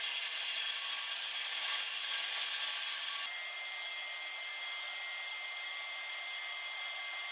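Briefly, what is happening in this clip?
A 12-inch band saw running and ripping a red oak board: a steady, high-pitched whine of the motor and blade as the wood is cut.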